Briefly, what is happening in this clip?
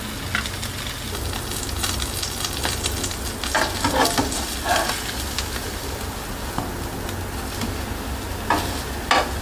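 Butter sizzling in a nonstick frying pan as slices of bread soaked in coffee milk and egg fry in it, a steady hiss for the whole stretch.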